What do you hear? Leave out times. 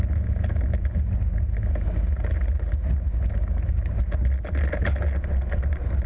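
Hobie 20 racing catamaran hull running fast through the water: a steady rush of water and spray with frequent irregular splashes, under a heavy low wind rumble on the microphone.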